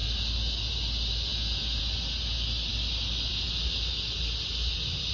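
Cicada chorus: a steady, continuous high-pitched drone.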